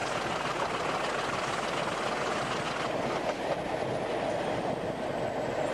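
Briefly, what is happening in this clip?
Train running at speed, heard from on board: a steady rumble and rush of wheels on the track with clattering over rail joints.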